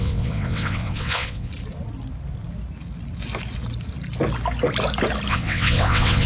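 SLS (sodium lauryl sulfate) granules poured from a bag into a plastic bucket of water, trickling in while a wooden stick stirs, getting louder toward the end. A sharp knock about a second in, and a few lighter knocks later.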